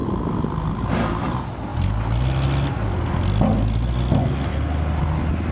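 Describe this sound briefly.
Ten-wheel dump truck's diesel engine pulling across loose dirt.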